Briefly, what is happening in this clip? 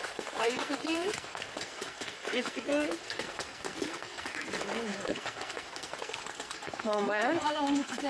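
A horse's hooves stepping along a wet, muddy trail, irregular clicks and knocks, with short bits of voices.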